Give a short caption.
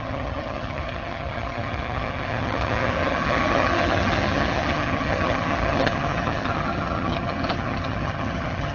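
Small crawler bulldozer's diesel engine running as it works, its pitch rising and falling in slow sweeps.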